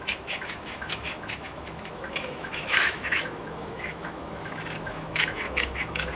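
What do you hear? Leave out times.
Scissors snipping through folded paper in short, faint cuts, one after another.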